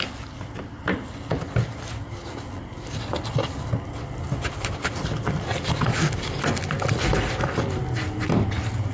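Scattered light clicks and scrapes of a metal hook tool prying at a plastic push-pin clip in a car's plastic cowl panel, the clip not yet coming free.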